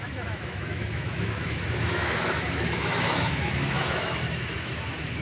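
Outdoor background with a steady low rumble and a motor vehicle passing, swelling and fading away around the middle, over faint voices of people nearby.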